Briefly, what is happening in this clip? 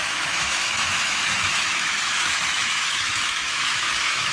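HO scale model freight train, led by a Walthers EMD SD70ACe locomotive, running on plastic-roadbed sectional track laid on a wooden floor: a steady clicking rattle of wheels and motor that swells and eases several times as the train comes round the loop past the microphone.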